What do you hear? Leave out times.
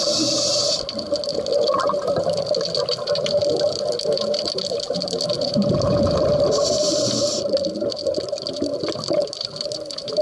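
Scuba diver breathing through a regulator underwater.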